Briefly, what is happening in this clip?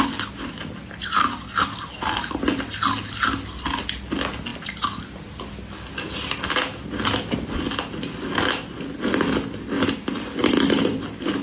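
Crushed ice being bitten and chewed close to the microphone.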